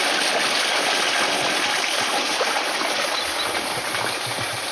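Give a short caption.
A steady trickling rush with many small scattered ticks, fading in and slowly growing quieter.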